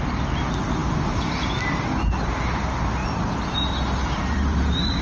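Outdoor park ambience: a steady low rumble of wind on the microphone, with a few faint, short bird calls and a single low thump a little over two seconds in.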